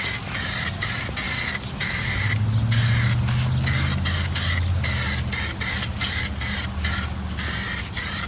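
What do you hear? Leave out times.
Aerosol spray paint can hissing as paint is sprayed onto a wheel rim, in hisses broken by many short pauses as the nozzle is let go and pressed again.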